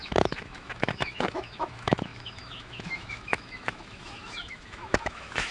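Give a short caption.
A flock of hens and young chicks clucking and peeping while pecking at feed on bare ground.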